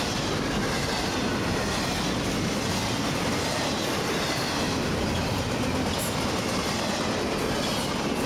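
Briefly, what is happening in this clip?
Double-stack intermodal freight cars rolling past: a steady rumble with the wheels clacking over rail joints.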